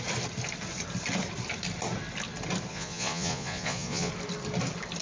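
Wet parboiled beans being washed by hand in a plastic colander, rattling and swishing as the hand stirs and rubs them, in irregular strokes about once or twice a second.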